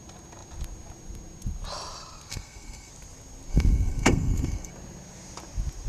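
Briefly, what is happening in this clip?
Someone climbing out of a car, with small clinks and rustling from handling.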